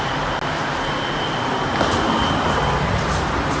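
Elevator car running in its hoistway: a steady low rumble with a thin high whine that fades out about two and a half seconds in. A few light clicks follow as the car stops and the doors open.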